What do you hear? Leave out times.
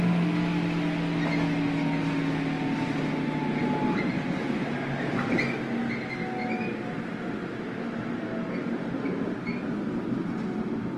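Running noise inside a JR 103 series electric railcar, KuMoHa 103-1514: motor and gear whine falling slowly in pitch, a sign the train is slowing, over a steady rumble of wheels on track.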